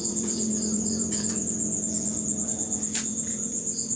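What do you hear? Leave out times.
Night insects calling.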